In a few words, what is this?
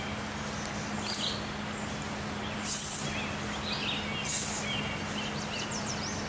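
stream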